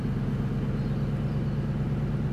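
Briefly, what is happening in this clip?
Toyota FJ Cruiser's V6 engine running steadily under throttle while the vehicle strains against a tow strap in soft sand, a loaded pull.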